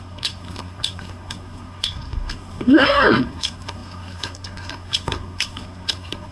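Close-miked chewing and mouth sounds of someone eating spicy braised pork ribs, with scattered sharp wet clicks and smacks. About two and a half seconds in comes a short hummed 'mm' that rises and falls in pitch.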